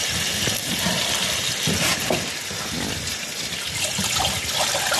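Water poured from a plastic jug into a pot on a wood fire, splashing into it from about four seconds in, over a steady hiss. A single sharp knock comes about two seconds in.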